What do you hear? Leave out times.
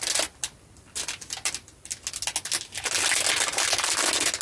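Small paper-and-plastic packaging crinkling and rustling in the hands as it is handled and opened.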